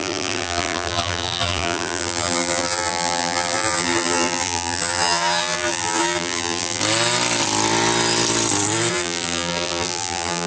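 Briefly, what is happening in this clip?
Chainsaw engine running hard.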